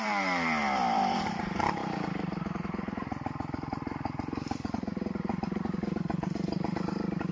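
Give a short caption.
Stihl 070 two-stroke chainsaw running hard while cutting into tree branches.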